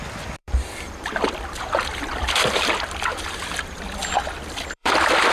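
Water splashing and trickling in a shallow rocky stream as a woven basket is dipped and moved through it, with small irregular knocks and splashes; the splashing gets louder in the last second.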